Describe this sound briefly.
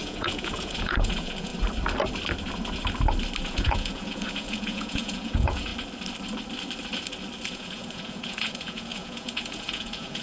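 Underwater sound picked up through a camera housing: a faint crackling hiss with scattered sharp clicks and low knocks, thickest in two bursts.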